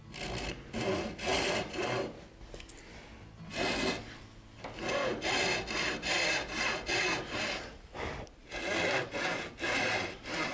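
A hand back saw cuts across a thin wooden stringer to form a notch, with rasping push-pull strokes about two a second. The strokes come in runs with two short pauses.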